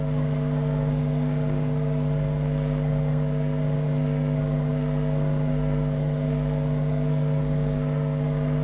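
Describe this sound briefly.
Steady electrical mains hum, a low buzz that never changes, with no speech or other sound over it.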